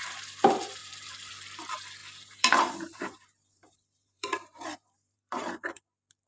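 Chicken-and-potato curry sizzling in a pan just after water is added to the hot oil, while a metal spoon stirs it, knocking twice against the pan. About halfway through, the sizzling dies away, leaving short scrapes of the spoon against the pan.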